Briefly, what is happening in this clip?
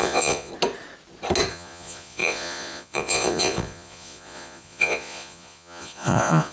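A steel hydraulic steering cylinder and a wrench being handled in a bench vise.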